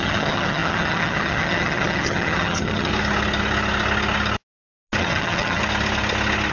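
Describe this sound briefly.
Scania 164L 480's V8 diesel idling steadily.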